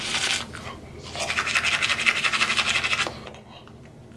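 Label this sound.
toothbrush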